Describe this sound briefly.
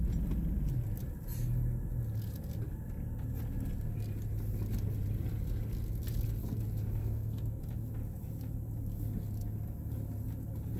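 Off-road truck engine running under load, heard from inside the cab.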